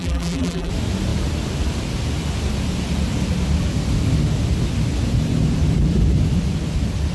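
Steady rain hissing on a wet city street, with a low rumble swelling about four and a half seconds in.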